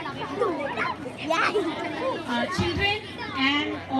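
Many children's voices chattering at once, overlapping and unclear.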